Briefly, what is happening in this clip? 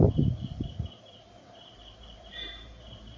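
A cricket chirping faintly and steadily, a thin high tone in rapid pulses that come in runs.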